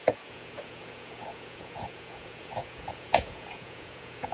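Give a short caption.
Scattered clinks and knocks of dishes and containers being handled in a kitchen.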